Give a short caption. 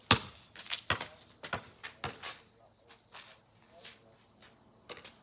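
Basketball being dribbled and shot: a series of sharp bouncing thuds.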